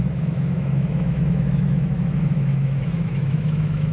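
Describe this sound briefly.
Diesel engines of loaded dump trucks running.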